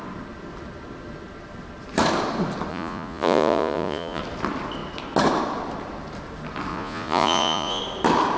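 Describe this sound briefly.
Tennis balls struck by rackets and bouncing on an indoor hard court during a rally.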